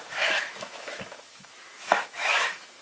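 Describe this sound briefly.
Chef's knife cutting cuttlefish fillets into strips on a plastic cutting board.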